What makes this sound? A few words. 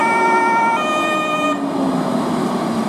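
fire engine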